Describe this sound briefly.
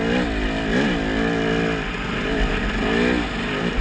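Off-road motorcycle engine racing over rough ground, its revs rising and falling over and over, with a steady rushing noise underneath.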